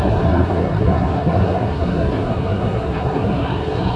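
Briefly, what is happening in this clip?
Rear cars of a BNSF manifest freight train rolling away into the distance: a steady low rumble that slowly fades.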